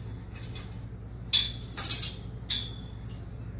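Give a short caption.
Metal assembly hardware and tools clinking and tapping as a frame is bolted together: a handful of sharp clinks.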